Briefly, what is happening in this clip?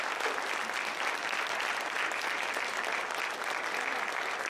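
Audience applauding: a brief hush.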